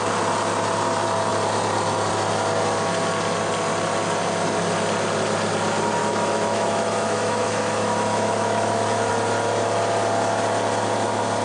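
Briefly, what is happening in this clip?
Electric drive motor spinning a car alternator on a bench rig, running steadily: a constant hum with several steady whining tones and a mechanical rattle.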